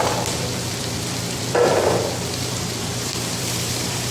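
Diced carrots tipped into a hot oiled frying pan, sizzling loudly as a large batch lands about two seconds in, over steady frying of onions and carrots. A couple of sharp metal clicks against the pan.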